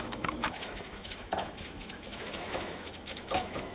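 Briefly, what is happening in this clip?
Ground venison sizzling in a stainless steel skillet on a gas stove while a plastic spatula stirs and scrapes it, with repeated clicks of the spatula against the pan.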